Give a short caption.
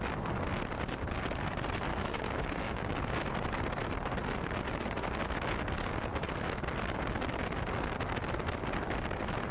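Steady, loud wind rush over the onboard camera of a Talon FPV fixed-wing plane in cruising flight.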